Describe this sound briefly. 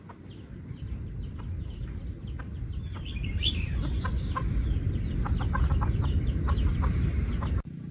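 Chickens in a farmyard.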